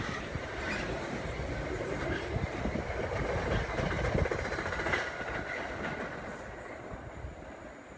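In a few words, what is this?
train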